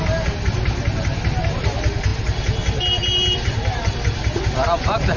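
Steady low rumble of street noise with faint background voices, and a brief high tone about halfway through.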